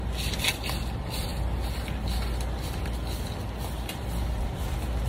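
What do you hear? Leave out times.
Steady low rumble of wind on the microphone.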